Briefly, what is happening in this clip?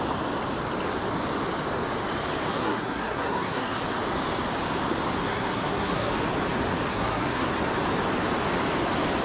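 Ocean surf breaking and washing up the beach, a steady rush of water with wind buffeting the microphone.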